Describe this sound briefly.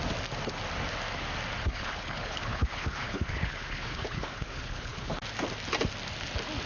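Hail falling on pavement and grass.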